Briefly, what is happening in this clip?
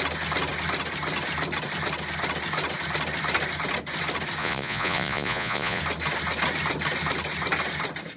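Automated circuit-board assembly machine running: a fast, steady mechanical chatter of clicks over a low hum.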